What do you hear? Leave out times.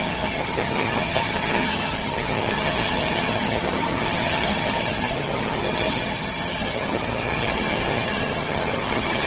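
Electric InterCity 225 express with Mk4 coaches approaching and running past close by.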